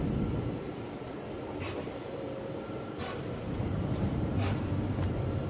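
Steady rumbling ambience of a large train station hall beside the tracks. From about one and a half seconds in there are four short hiss-and-thud bursts, evenly spaced about a second and a half apart.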